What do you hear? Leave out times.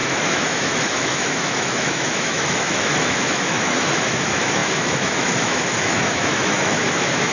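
Heavy downpour of rain, a steady dense hiss of water falling on street and cars.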